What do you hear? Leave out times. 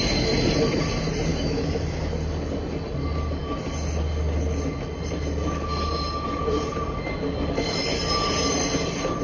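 Sri Lankan diesel passenger train crossing a long viaduct: a steady engine drone and wheels running on the rails.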